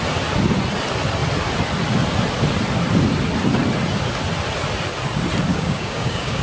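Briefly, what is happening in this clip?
Steady hiss of rain with a low rumbling underneath, as in a thunderstorm.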